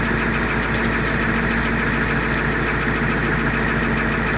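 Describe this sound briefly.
Truck engine idling steadily, a constant even drone.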